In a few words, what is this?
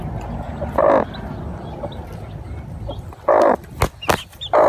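chicken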